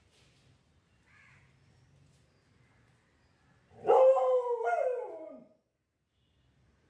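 Indian pariah dog giving one loud whining, howl-like yelp about three and a half seconds in, lasting about two seconds with a catch in the middle and dropping in pitch at the end. It is the dog's excitement at a trapped rat held up out of its reach.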